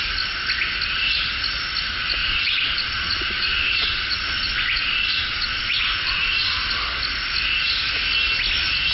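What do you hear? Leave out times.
Night chorus of crickets and other insects: a steady, faint high-pitched trilling.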